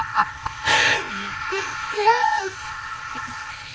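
Small battery-powered eyebrow trimmer running with a steady buzz as it trims gray hairs from an eyebrow. Short vocal sounds come over it about a second in and again midway.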